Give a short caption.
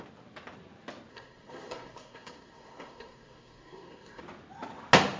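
A checker piece slammed down on a wooden checkers board.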